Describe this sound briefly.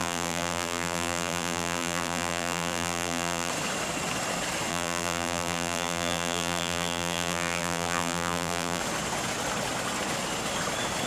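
A steady rush of running water.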